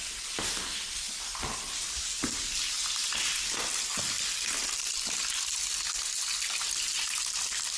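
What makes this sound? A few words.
footsteps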